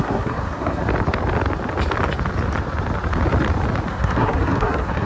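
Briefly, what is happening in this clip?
Wind rushing over the microphone from a moving car, with steady road and engine noise underneath.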